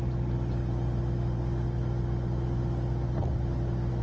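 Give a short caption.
Porsche Panamera Turbo's twin-turbo V8 idling steadily.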